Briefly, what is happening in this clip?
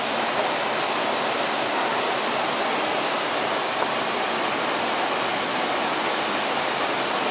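Hot spring water of the Kusatsu Yubatake falls (yutaki) pouring into its pool, a steady rushing splash.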